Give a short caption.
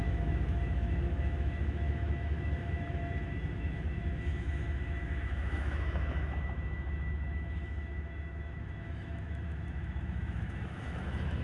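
Union Pacific diesel locomotives pulling a loaded rock train away through a grade crossing: a steady low rumble of engines and rolling cars that fades gradually.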